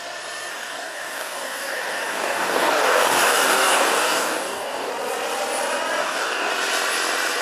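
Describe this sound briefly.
Scale-model helicopter's Jakadofsky Pro 6000 gas turbine whining steadily, with the rotor's whoosh.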